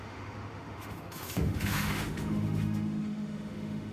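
Heating-oil delivery truck's machinery: a short hiss with metallic clatter, then about a second and a half in a steady low drone starts suddenly and keeps running.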